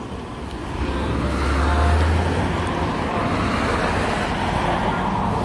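Road vehicle passing: a rushing sound of engine and tyres that swells about a second in, loudest with a low rumble about two seconds in, then stays steady.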